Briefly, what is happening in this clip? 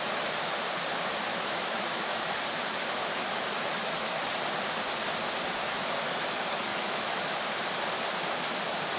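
Small mountain stream cascading down a narrow waterfall over rocks: a steady, even rush of falling water.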